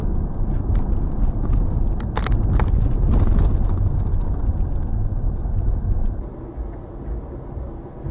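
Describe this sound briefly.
Car driving: a loud, steady low rumble of engine and road noise.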